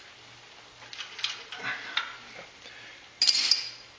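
Metal hand tools clinking as they are handled and sorted through: a few light clinks in the middle, then a louder metallic clatter near the end.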